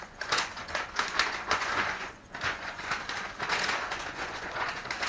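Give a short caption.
A cardboard box being handled and opened by hand: dense rustling, scraping and crackling of cardboard and packaging.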